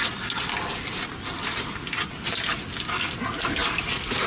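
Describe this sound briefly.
Gloved hand digging and scooping through waterlogged mud, squelching and splashing in irregular wet slaps and clicks.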